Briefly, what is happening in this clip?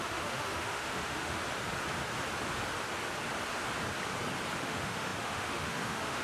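Rushing mountain stream tumbling over rocks and small cascades: a steady, even rush of water.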